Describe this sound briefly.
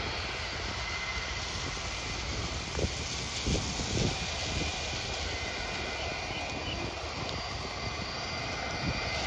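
Distant Boeing 757-200 jet engines running during the landing roll, a steady rumble mixed with the hiss of pouring rain.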